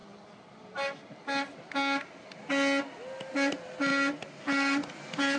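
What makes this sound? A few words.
truck horn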